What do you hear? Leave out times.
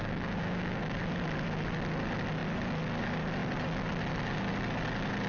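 Motorcycle engine running steadily, heard loud from on board with wind and road noise.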